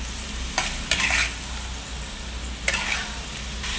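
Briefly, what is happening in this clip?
A spatula stirring and scraping in a metal wok, pork and chili peppers stir-frying over a steady sizzle.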